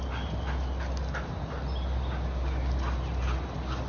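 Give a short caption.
Dogs barking and whining in short, irregular calls, over a low steady hum.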